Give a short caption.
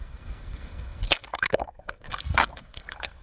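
Water sloshing, splashing and gurgling around an underwater camera as it moves at and just below the sea surface, with a dozen or so irregular sharp splashes and knocks over a low rumble.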